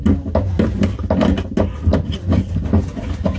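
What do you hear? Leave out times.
Irregular clicks, knocks and rustling of things being handled.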